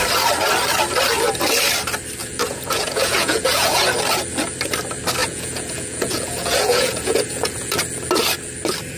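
Metal spatula stirring and scraping masala gravy in a cooking pan, with several sharp knocks of the spatula against the pan in the last few seconds.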